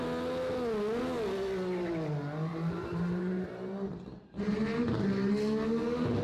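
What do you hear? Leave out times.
Mazda RX-7's rotary engine running hard under a launch and full-throttle acceleration.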